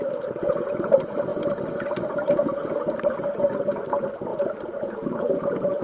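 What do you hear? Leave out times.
Scuba divers' regulator bubbles heard underwater: a muffled, steady crackle and fizz of exhaled air.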